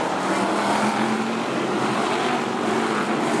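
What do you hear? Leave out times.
A pack of BriSCA F1 stock cars' V8 engines running together in a loud, continuous drone as the field comes round in formation for the rolling start.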